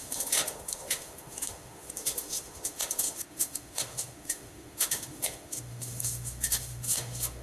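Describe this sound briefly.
Utensils clinking and tapping against a stainless steel pot and dishes.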